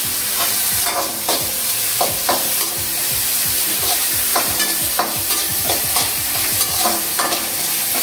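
Sliced onions, crushed bird's eye chillies and curry leaves sizzling in hot coconut oil in an aluminium kadai, with a steady frying hiss. Many short sharp clicks and scrapes of a utensil against metal run through it.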